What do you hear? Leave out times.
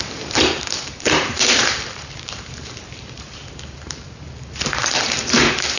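Hands pressing and stretching a thick, fluffy pink-and-purple slime, its trapped air crackling and popping in short bursts.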